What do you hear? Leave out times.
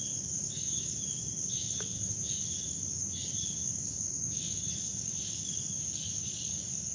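Steady, unbroken high-pitched drone of a chorus of insects in mangroves.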